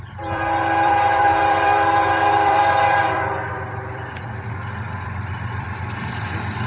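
Diesel locomotive air horn sounding one long, steady blast of about three seconds, a multi-note chord, from a GE ES44DC. Under it and after it runs the low rumble of the approaching train, growing louder near the end.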